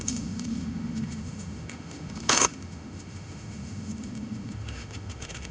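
A metal spoon scraping and clicking against containers while dry pancake ingredients are scooped and measured, with one brief louder scrape about two and a half seconds in and a few light clicks near the end.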